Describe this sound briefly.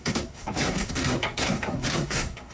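A hand tool tightening the threaded inlet fitting on a water-heater descaler cartridge housing.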